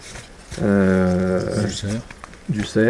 Préparation au martelage ONF - Réserve Naturelle du Massif du Ventron, France
Consigne de l'ONF avant martelage des parcelles 46 & 47 de la réserve naturelle du grand ventron.
Cornimont, France, 25 October 2012, 08:02